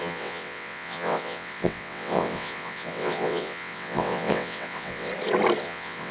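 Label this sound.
water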